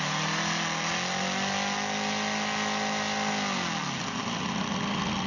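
OS five-cylinder four-stroke radial engine of a 1/5-scale Westland Lysander model plane, run up on the ground with the plane held back. Its pitch climbs from idle, holds high for a couple of seconds, then drops back to idle about four seconds in.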